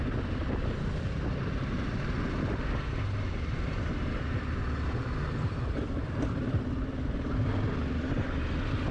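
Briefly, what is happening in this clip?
Motorcycle engine running while the bike is ridden at low speed, heard from the rider's seat, with wind noise.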